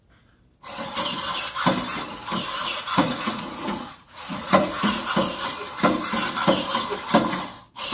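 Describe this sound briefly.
Quadruped robot's twelve Lynxmotion LSS smart servos whirring and rasping as it walks and turns, with its feet tapping on the tile floor.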